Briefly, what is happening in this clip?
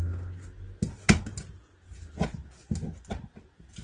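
Thin sheet-metal lamp housing parts being handled and slid together.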